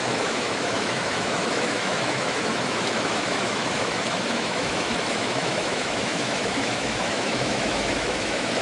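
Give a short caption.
A rocky stream's water running steadily over and between boulders, an even rushing sound that does not change.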